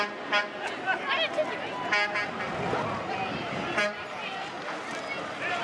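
A vehicle horn tooted in four short blasts, the third a little longer, over crowd chatter and passing parade traffic.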